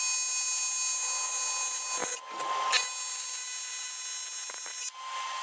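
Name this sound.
welder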